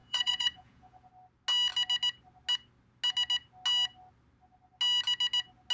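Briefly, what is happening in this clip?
Morse code side tone from a USB Morse keyboard adapter keyed by an iambic paddle: clusters of short, buzzy beeps of dits and dahs, one cluster per letter with gaps between, spelling out 'bens best bent wire' as each letter is typed into the computer.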